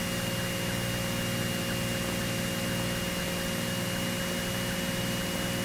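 Steady electrical hum and hiss on the aircraft's intercom audio feed between transmissions, with a thin high tone running through it.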